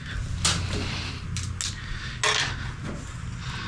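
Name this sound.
control cable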